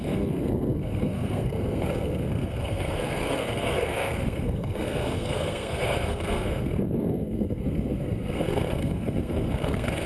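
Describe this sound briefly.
Wind buffeting the microphone of a camera carried by a skier moving fast downhill, a loud steady rush.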